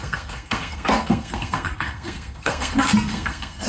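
A dog's paws pattering on a floor mat as it runs around a bucket: a handful of light, irregular taps and knocks.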